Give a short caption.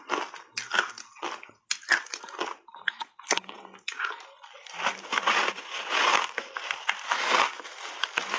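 Close-miked crunching of refrozen block ice coated in matcha powder, bitten off in big chunks and chewed.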